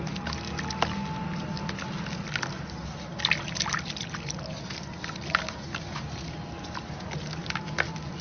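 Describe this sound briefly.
A wet block of red dirt crumbling in hands over a basin of muddy water: gritty chunks break off and drop in with small splashes and drips, in irregular crackles. A steady low hum runs underneath.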